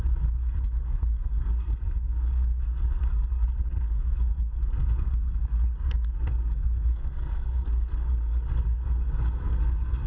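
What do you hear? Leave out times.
Steady wind and road rumble on a bicycle-mounted GoPro Hero 3 Black's microphone while riding along a street.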